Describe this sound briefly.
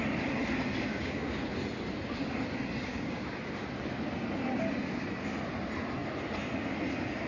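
Double-stack intermodal freight cars rolling past at speed: the steady noise of steel wheels on rail.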